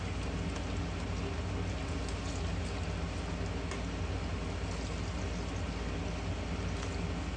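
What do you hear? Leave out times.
Chicken pieces in a thin egg-white coating sizzling and crackling as they shallow-fry in hot refined oil, with a steady droning hum from the kitchen chimney's extractor fan underneath.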